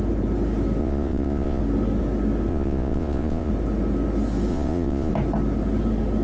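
Steady low background hum with a faint steady high tone, and two small sharp clicks close together about five and a half seconds in.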